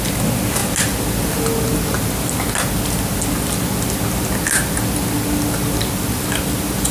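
Miniature schnauzer gnawing a raw chicken drumstick: faint chewing with three sharp cracks of teeth on bone, about a half, two and a half and four and a half seconds in.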